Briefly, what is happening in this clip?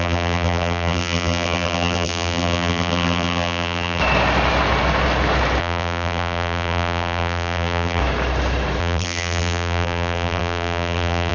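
A 2001 Mack CX613 semi truck's Mack E7 12-litre straight-six turbo diesel running steadily.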